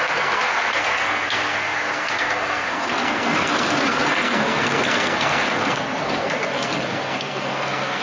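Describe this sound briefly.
Model train running along the layout track: a steady rushing whir with many small clicks of wheels over rail joints.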